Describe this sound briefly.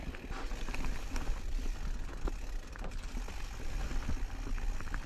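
Specialized Status 140 mountain bike being ridden down a dirt singletrack.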